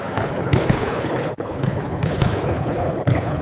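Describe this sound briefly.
Volleyballs being hit and bouncing on a gym floor: about a dozen sharp, irregular thuds over a low hum of voices.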